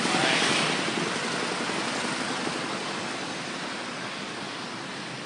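City road traffic, cars and motor scooters passing close by, the noise slowly dying down. A single sharp click near the end.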